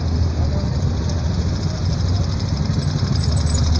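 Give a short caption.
A motor vehicle engine idling.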